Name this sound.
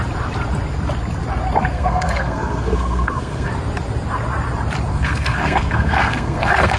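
water splashing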